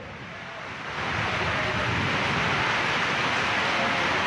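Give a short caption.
Audience applauding.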